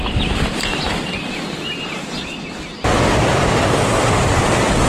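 Small birds chirping in short, repeated wavering notes over a fading background, with a single sharp click a little under a second in. About three seconds in, the sound cuts abruptly to a steady rushing outdoor noise.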